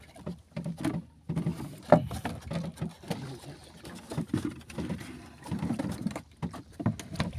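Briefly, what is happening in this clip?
Sea water sloshing against a small outrigger boat's hull, with irregular knocks and clatters of hand-line fishing gear against the boat and low rumbling surges.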